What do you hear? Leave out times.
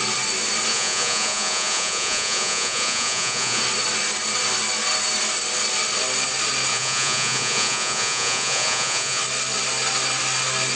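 Brushless motor driving a small RC airplane propeller: a steady high whine.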